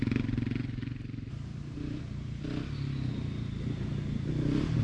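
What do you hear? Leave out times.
GasGas ES700 single-cylinder dual-sport motorcycle being ridden on a dirt trail, its engine revving and easing.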